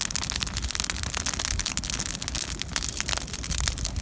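Burning scrap limbs and brush, crackling with many sharp, irregular pops and snaps.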